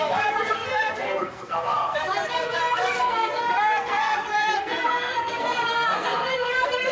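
Crowd of many voices talking and shouting at once, loud and continuous.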